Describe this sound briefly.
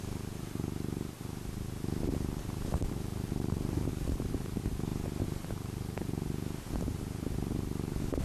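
American Shorthair cat purring steadily close to the microphone, a fast, even low rumble.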